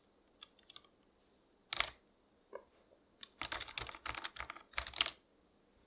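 Typing on a computer keyboard: a few scattered keystrokes, then a quick run of keys in the second half, the last strokes the loudest.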